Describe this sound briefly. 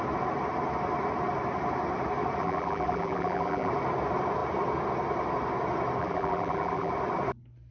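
GE top-load washer's drain pump running with a steady low hum, pumping water out during the spin cycle.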